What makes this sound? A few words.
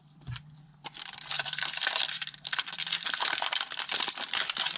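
foil wrapper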